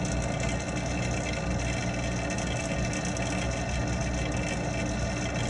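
Steady electric hum of the pond's water pump, heard through an underwater camera, with several fixed tones over a low drone and no change throughout.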